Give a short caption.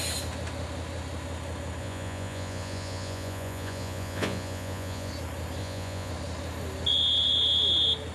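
KiHa 40-series diesel railcar idling at the platform, its engine a steady low hum.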